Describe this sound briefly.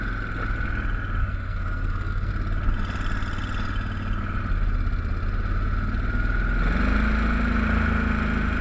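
A 31 hp Mud Buddy mud motor running steadily, pushing a jon-style duck boat up the river at speed. A few brief knocks come through over the motor.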